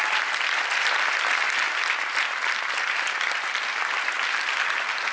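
Large conference audience applauding: a dense, steady wash of many hands clapping.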